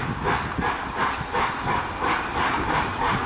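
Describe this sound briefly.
LMS Royal Scot class 4-6-0 steam locomotive 46100 working a passenger train, its three-cylinder exhaust beating in a quick, steady rhythm with a hiss of steam.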